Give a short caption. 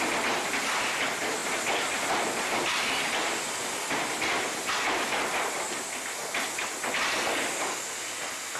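Steam locomotives hissing steadily, with irregular sharp metallic clanks and knocks.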